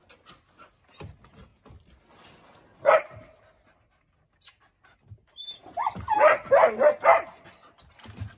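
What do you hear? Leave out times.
A Treeing Walker hound puppy giving voice in his kennel.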